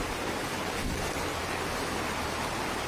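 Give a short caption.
Heavy rain falling steadily on forest leaves and grass, an even hiss.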